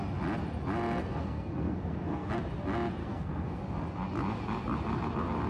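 Several 250cc motocross bike engines running and revving together, their pitch repeatedly rising and falling, with spectator voices mixed in.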